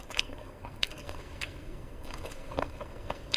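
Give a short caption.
A person chewing and biting crisp food, a spicy pounded salad with raw vegetables, with many short sharp crunches scattered throughout.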